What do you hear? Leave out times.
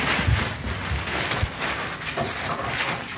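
Crumpled tissue paper rustling and crinkling in irregular bursts as kittens dig, pounce and wrestle in a tissue-paper pit, with a few soft thumps early on.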